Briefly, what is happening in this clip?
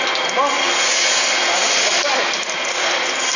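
Thin jets of water spraying and pattering down from many points inside a large flanged steel pipe end, a steady rushing sound over a constant machine hum.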